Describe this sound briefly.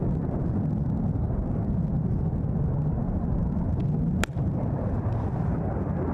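Steady wind rumbling on the microphone.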